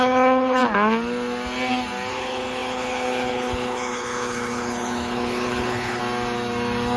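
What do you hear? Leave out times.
Polaris snowmobile engine revving hard and backing off again and again, its pitch rising and falling with each burst of throttle.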